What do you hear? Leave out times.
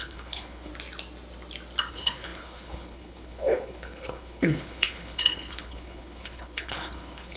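Close-up wet chewing and lip smacking of a person eating sauce-soaked potatoes and corn with her fingers, full of small sticky mouth clicks. Three short hums.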